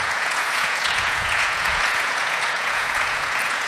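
Audience applauding steadily, an even wash of clapping.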